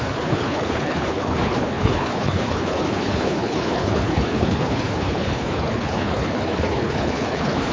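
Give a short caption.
Pacific Ocean surf washing onto the beach below, a steady rushing of waves, with wind blowing over the microphone.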